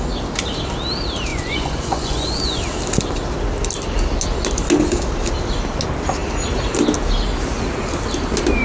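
Handling noise from a wooden stingless-bee hive box being uncovered: scattered clicks, knocks and rustles of the plastic cover and the wooden lid. A bird whistles twice in the background about a second in, with a short falling call near the end.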